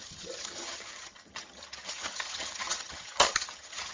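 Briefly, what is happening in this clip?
Clear plastic packaging bag crinkling and rustling as a folded wire grill stand is drawn out of it and unwrapped from a foam sheet, with a few sharp knocks along the way.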